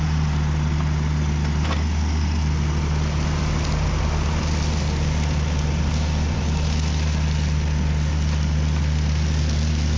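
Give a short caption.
Volvo EC35C mini excavator's diesel engine running steadily under load while its boom-mounted RUT BM 36 hydraulic brush mower spins, cutting grass and weeds. There is a constant low hum and a few sharp clicks.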